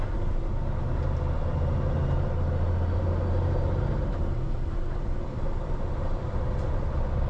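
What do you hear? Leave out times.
Heavy diesel engine of a Peterbilt 389X tow truck running steadily under load, heard inside the cab with road noise.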